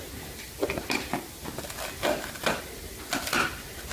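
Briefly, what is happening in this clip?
A Cane Corso chewing and gnawing a baguette, the hard crust crunching and tearing in an irregular series of crisp crackles, a few much louder than the rest.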